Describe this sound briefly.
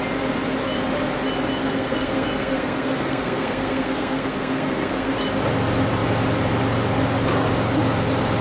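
A portable cryolipolysis fat-freezing machine running with a steady hum.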